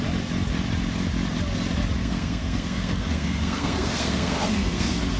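Stunt motorcycle engine running hard during wheelie riding, revving up and down with its pitch rising and falling about three and a half seconds in.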